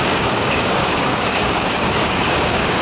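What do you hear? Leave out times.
Heavy rain and hail falling on a carport roof in a thunderstorm, a dense steady hiss.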